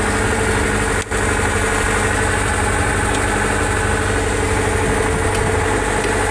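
An engine running at a steady idle, with a momentary dropout about a second in and a few faint clicks near the end.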